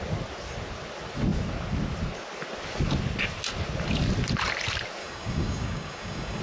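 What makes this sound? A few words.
fish splash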